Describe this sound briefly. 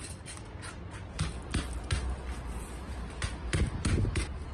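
Hands in gardening gloves repotting a young olive tree: potting soil rustling and scraping, with several sharp knocks as the pots are handled.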